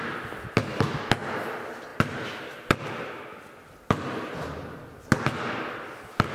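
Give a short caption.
Basketballs bouncing on a concrete floor and striking the rim and backboard, each hit ringing out with a long echo in a large steel-walled barn.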